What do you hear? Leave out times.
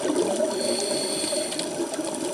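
Underwater sound of scuba divers breathing through their regulators.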